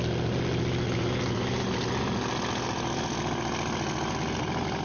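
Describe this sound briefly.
Drag-racing car engines, including a supercharged one, running loud at the starting line.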